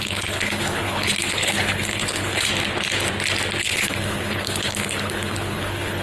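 Plastic piping bag crinkling and crackling as it is handled and squeezed: a run of small crackles that stops about four seconds in, over a steady low hum.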